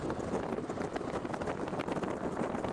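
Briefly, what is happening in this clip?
Steady rush of wind noise and running noise from a moving vehicle.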